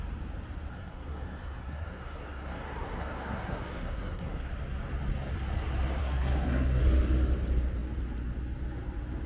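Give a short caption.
Classic cars and vans driving past on a road.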